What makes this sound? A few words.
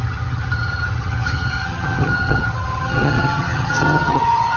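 dump truck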